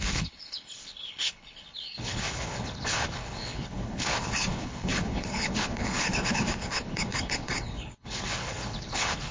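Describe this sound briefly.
Rapid light clinks and scrapes of a tiny spoon working wet cement slurry in a steel plate, with miniature bricks being set down. The sound comes in several stretches that cut off suddenly.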